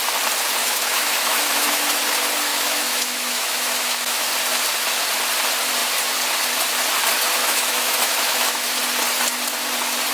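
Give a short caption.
Steady heavy rainfall, an even unbroken hiss of rain, with a faint low hum coming and going beneath it.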